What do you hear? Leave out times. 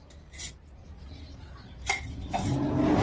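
Steel utensils clinking and scraping on a concrete floor as a steel mug is set down beside a steel plate.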